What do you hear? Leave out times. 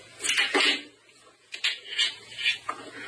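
Short sharp clicks and clattering.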